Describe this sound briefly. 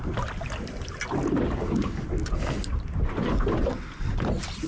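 Small boat on the open sea: water slapping and knocking irregularly against the hull, with wind buffeting the microphone.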